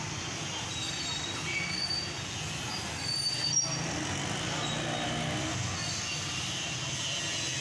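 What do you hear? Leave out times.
Street traffic of small motorcycles, their engines running steadily as they ride past.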